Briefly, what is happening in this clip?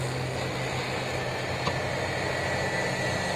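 Small youth ATV engine running at a steady speed around a dirt track.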